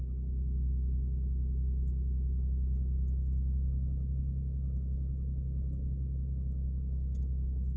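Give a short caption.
Car or light truck driving slowly on a gravel road, heard from inside the cab: a steady low engine and road drone.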